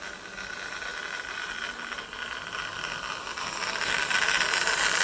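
Model railway diesel shunter's electric motor whining steadily as it pulls a train of wagons over the track, with the rattle of wheels on the rails; it grows louder as the train approaches and is loudest near the end.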